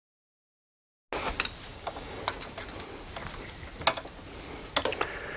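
Silence for over a second, then faint handling noise with a few sharp, isolated clicks and taps as a gloved hand routes electrical wire along a lawn mower's metal handle.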